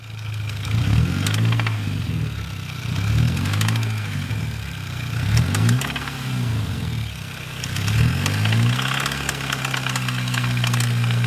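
VW MK6 GTI's 2.0T TSI four-cylinder engine running with rod knock: it is revved in several short blips with sharp knocks riding on the engine note, then settles to a steady idle near the end. The knock is play at a connecting rod, which the owner puts down to a failing rod bearing or a broken rod bolt.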